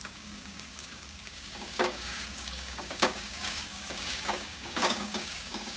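Diced onion and capsicum sizzling in soy and chilli sauce in a hot pan over a high flame, with a steady hiss. From about two seconds in, a spatula stirs and tosses the vegetables, giving several sharp scrapes and knocks against the pan.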